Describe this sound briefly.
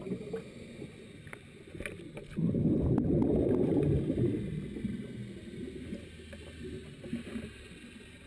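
Scuba diver's exhaled bubbles heard underwater.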